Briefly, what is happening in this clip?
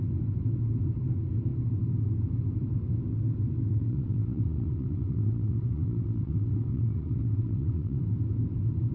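Jet airliner cabin noise heard from a window seat: a loud, steady low rumble of engines and airflow, unchanging throughout.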